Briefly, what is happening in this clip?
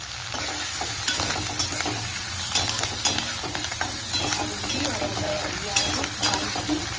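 Chopped green chillies sizzling in hot oil in a metal kadhai, stirred with a steel spatula that scrapes and clicks against the pan over a steady frying hiss.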